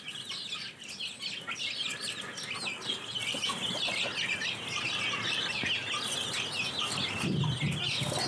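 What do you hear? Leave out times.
A brood of chicks peeping constantly in many rapid, high chirps as they feed.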